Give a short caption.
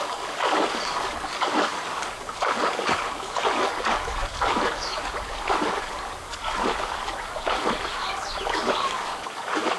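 Swimming strokes splashing in open reservoir water.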